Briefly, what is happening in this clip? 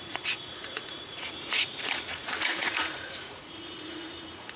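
Karbonn A15 smartphone handled in the hands.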